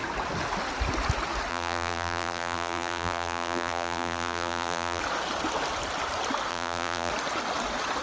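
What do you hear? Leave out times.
Steady rushing of running water from a rocky creek.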